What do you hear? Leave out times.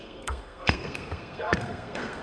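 Table tennis balls clicking on tables and bats in an echoing hall, in irregular runs of sharp knocks, many with a short high ping.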